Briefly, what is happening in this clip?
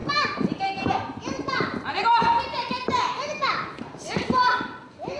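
Several high-pitched voices shouting and calling out, overlapping and drawn out, with a few sharp knocks in between.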